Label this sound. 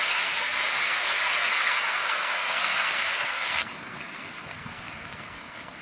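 frying chicken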